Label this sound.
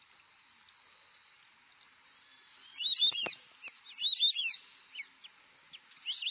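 animal calls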